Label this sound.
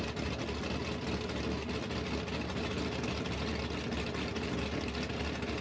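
race car engine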